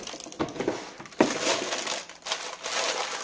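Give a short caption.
Clear plastic film wrapping crinkling and a cardboard box rustling as a nested set of baking trays is slid out and lifted, in several separate bursts.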